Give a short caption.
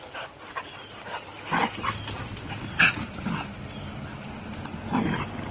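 Two dogs play-fighting.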